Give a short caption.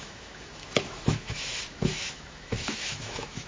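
Hands handling a fabric-covered planner on a table: a scatter of soft knocks and clicks as the book is closed, turned and set down.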